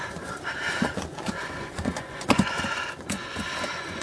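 Phillips screwdriver and hands working screws out of a plastic panel inside a caravan cassette-toilet compartment: irregular light clicks and knocks, the sharpest about two and a half seconds in.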